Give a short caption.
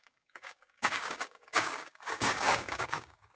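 Footsteps crunching on a loose gravel and rock floor, close to the microphone.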